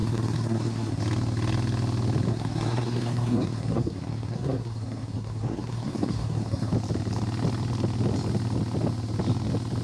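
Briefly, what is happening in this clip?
Small motorboat's engine running steadily under way.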